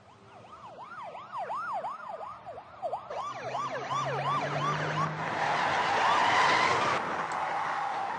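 Emergency vehicle sirens in a rapid rising-and-falling yelp, speeding up and growing steadily louder as they approach. From about five seconds in, a loud rushing vehicle noise joins them, loudest near the end.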